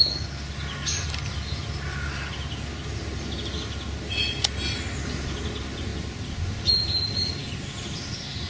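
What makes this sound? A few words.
bird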